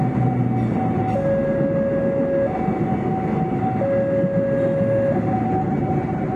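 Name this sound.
train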